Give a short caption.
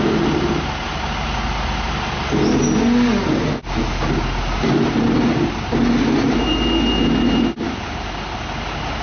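Case wheel loader's diesel engine running, surging up and down repeatedly as the loader pushes and lifts into fallen tree branches.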